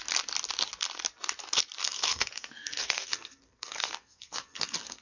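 Foil wrapper of a Pokémon card booster pack crinkling and tearing as it is ripped open, a dense crackle for about three and a half seconds and then a few short crinkles.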